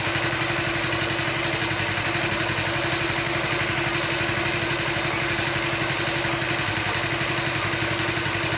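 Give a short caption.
Honda Chaly's small four-stroke single-cylinder engine idling steadily. A small rattling tick runs under the idle, which the owner suspects comes from the cylinder head or the cam chain.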